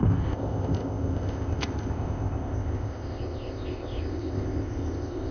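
Wind rumbling on the microphone, with a few sharp clicks near the start and one about one and a half seconds in. A short run of faint high chirps comes around the middle, and a faint steady hum sets in after it.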